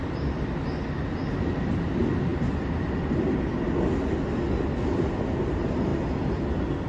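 Odakyu electric commuter train pulling out of an underground station platform and running off down the track. Its running noise is steady and grows a little louder around the middle.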